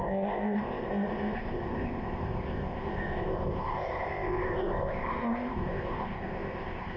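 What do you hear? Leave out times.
Two-stroke 125 cc KZ shifter kart engines at high revs, their pitch repeatedly rising and falling through gear changes and corners.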